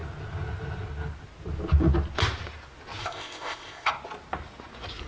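Craft knife cutting through card, a steady scratching for about a second and a half. Then the card is picked up and handled: a few low knocks, a sharp snap about two seconds in, and some lighter taps.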